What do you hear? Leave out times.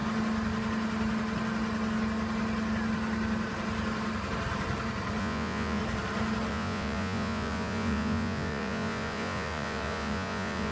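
An engine idling steadily, a continuous droning hum.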